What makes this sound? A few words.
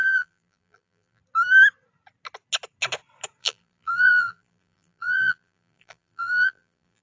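monkey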